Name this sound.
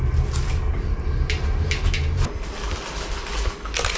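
footsteps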